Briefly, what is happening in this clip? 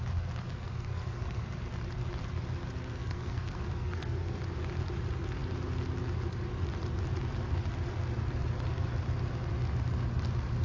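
Steady rain falling, with a continuous low rumble underneath.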